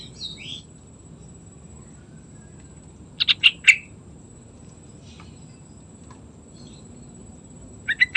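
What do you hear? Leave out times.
Yellow-vented bulbul singing.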